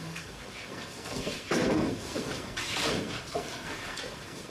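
Classroom bustle of students shuffling about, with a sudden loud thump about one and a half seconds in and a sharp clack about three seconds in.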